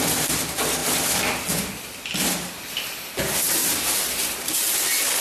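A box cutter scraping and slicing through aluminium foil on a cardboard box, then the foil-lined box being lifted and handled, its foil crinkling and rustling loudest near the end.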